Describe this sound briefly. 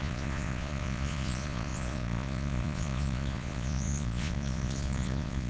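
Hoofbeats of a horse cantering on deep arena sand, faint and dull, over a steady low hum.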